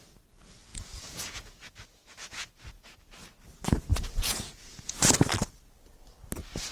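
Close handling noise: irregular clicks and rustles as small plastic Lego minifigure pieces are handled right by the phone's microphone, loudest about four seconds in and again just after five seconds.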